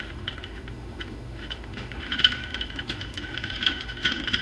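A metal straw stirring iced coffee in a glass mason jar with a wooden lid: many quick, light clinks and rattles against the glass. A faint, steady high whine runs underneath.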